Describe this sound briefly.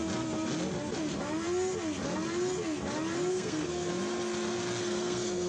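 Two motorcycles doing burnouts: their engines revving hard, the pitch climbing and dropping again and again, over the hiss and squeal of rear tyres spinning on the ground.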